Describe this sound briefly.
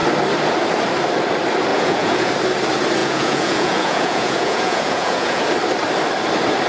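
A miniature steam railway train running on a raised track, heard from on board behind the locomotive: a steady rumble and rattle of the wheels on the small rails.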